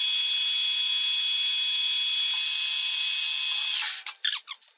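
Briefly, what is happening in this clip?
Colchester Student metal lathe running a turning cut.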